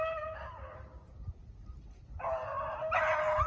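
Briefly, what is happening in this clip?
Beagles baying while trailing a rabbit.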